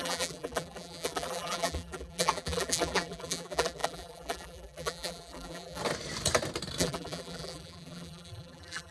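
Two Beyblade X spinning tops, Tyranno Beat 4-80 Rush and Knight Mail 9-60 Free Ball, whirring in a plastic stadium with rapid clacking as they collide with each other and the stadium wall. The clashes thin out in the last couple of seconds, leaving a steadier whir as both tops spin near the centre.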